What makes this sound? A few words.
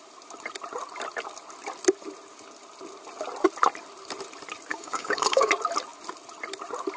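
underwater bubbles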